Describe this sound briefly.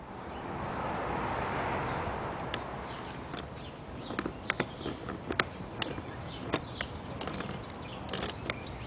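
Pipe wrench working a threaded fitting on galvanized pipe.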